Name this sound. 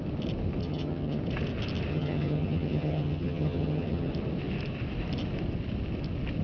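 mountain bike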